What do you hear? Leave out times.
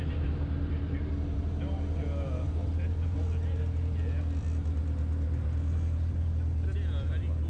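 Renault Clio 2 Cup's four-cylinder engine idling close up, a loud, steady, deep drone.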